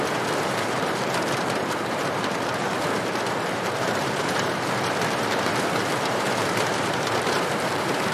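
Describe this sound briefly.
Steady rain falling on a corrugated tin roof, an even, unbroken patter.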